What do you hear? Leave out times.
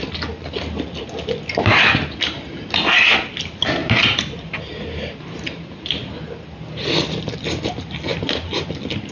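Close-miked eating of fried instant noodles: repeated wet chewing and slurping as forkfuls of noodles are sucked in, in irregular bursts.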